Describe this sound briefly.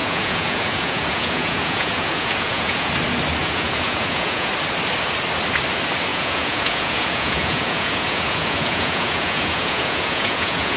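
Heavy rain falling steadily in a thunderstorm, with low rolls of thunder.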